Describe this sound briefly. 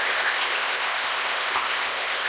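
Steady rain falling on a perspex shed roof: a dense, even patter with scattered sharper ticks of single drops hitting the plastic.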